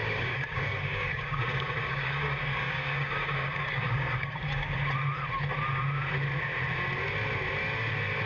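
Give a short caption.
Dirt modified race car's V8 engine running hard at racing speed, heard from inside the cockpit: loud and continuous, with the revs rising and falling again and again.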